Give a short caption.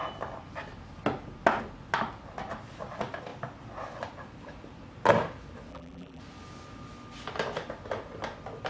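Carrot being grated on a plastic box vegetable slicer.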